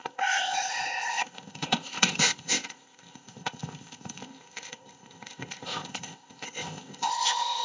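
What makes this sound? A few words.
tile saw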